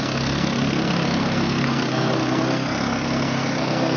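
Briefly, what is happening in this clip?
Galangal and lemongrass chopping machine running steadily as galangal rhizomes are fed into its hopper and chopped.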